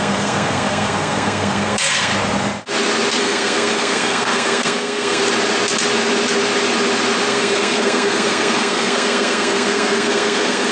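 Chocolate moulding machinery running with a steady hum. A sharp clank sounds about one and a half seconds in, the hum breaks off briefly and returns at a higher pitch, and a few light clicks follow.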